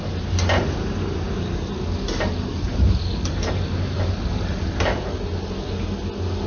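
Ghughra deep-frying in ghee over a low flame: a soft, steady sizzle. A wire skimmer turns them, with a handful of sharp clicks.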